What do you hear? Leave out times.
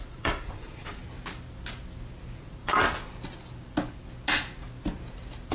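Scattered knocks, taps and light rustles as a chalkboard sign and craft supplies are handled on a tabletop.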